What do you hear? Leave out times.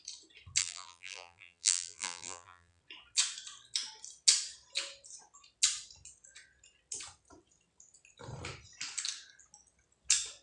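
Close, wet eating sounds: chewing and mouth noises of someone eating rice and fish curry by hand, with soft squelches of fingers working rice into curry, in irregular short clicks and squishes.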